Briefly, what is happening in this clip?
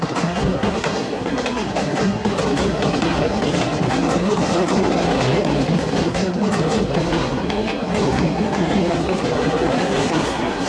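New York City Subway A train pulling out of the station and picking up speed, its wheels clattering rhythmically over the rail joints. It grows steadily louder as the cars pass close by.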